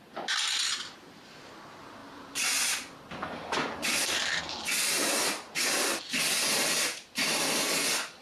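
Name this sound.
spray can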